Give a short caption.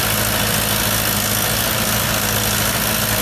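Caterpillar excavator's diesel engine running steadily while it digs and loads soil into a dump truck.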